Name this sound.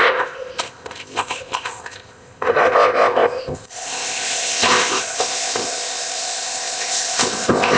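frying pan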